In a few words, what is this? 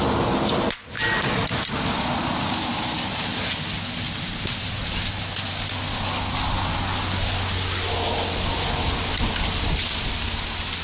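rifle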